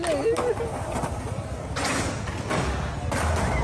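Skateboard wheels rolling on concrete, with sharp clacks of the board striking, the loudest about two seconds in and another near the end, as a trick attempt fails. Voices are heard in the first second.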